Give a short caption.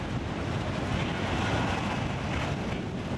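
Long freight train of loaded double-deck car-carrier wagons rolling past: a steady rumble of steel wheels on rail, with faint clicks as the wheels pass over the track.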